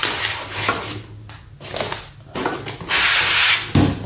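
Foam packing blocks rubbing and scraping against a cardboard box as a packed car head unit is pulled out, in several uneven bursts, the longest about three seconds in, followed by a short knock near the end.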